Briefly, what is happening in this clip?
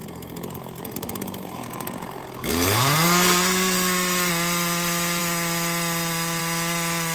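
Ported Neotec NH843 two-stroke chainsaw (a Husqvarna 543XP clone with its base gasket deleted) idling.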